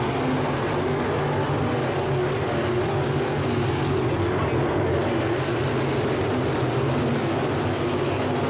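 Several dirt-track modified race cars' V8 engines running at speed around the oval, a loud, steady wall of engine noise from the pack.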